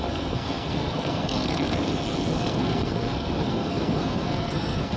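Steady wind rush buffeting the microphone of a camera on a road bike ridden at about 38 km/h, with a single short click a little under two seconds in.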